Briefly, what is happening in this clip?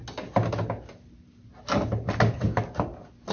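Hard plastic pieces of a Frozen 2 Ultimate Arendelle Castle playset knocking and clicking as a part is pressed and snapped into place. It comes as a series of sharp, irregular knocks.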